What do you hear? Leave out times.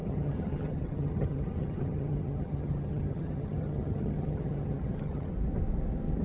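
A car driving, heard from inside the cabin: a steady low rumble of engine and tyre noise.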